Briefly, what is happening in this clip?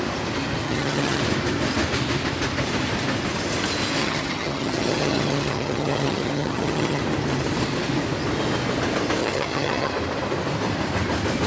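Double-stack container train passing close by, its well cars rolling past with a steady rumble and repeated clacks of wheels over rail joints.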